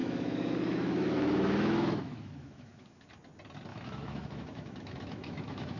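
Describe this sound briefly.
Modified V8 muscle car engines running as the cars drive slowly past. The engine of a car with a blower scoop on its hood grows louder as it passes close.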